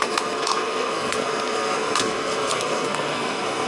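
Steady hiss with a faint hum around a 1950s Murphy TA154 valve radio chassis just plugged into the mains, with a few sharp clicks in the first couple of seconds as its chassis and controls are handled.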